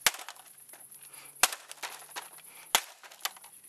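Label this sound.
laptop smashing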